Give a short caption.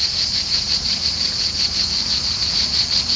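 Cicadas singing in a dense, unbroken chorus: a high, steady buzz with a fast pulse.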